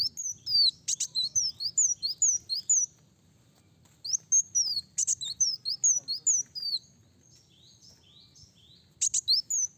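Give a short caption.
Ruby-cheeked sunbird (kolibri daun) singing.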